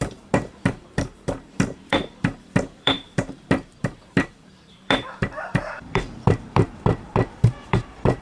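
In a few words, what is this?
mortar and pestle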